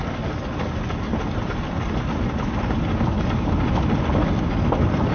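Steady low rumble of a slow-moving vehicle on a dirt road, with scattered light ticks of gravel and running footsteps from a pack of runners.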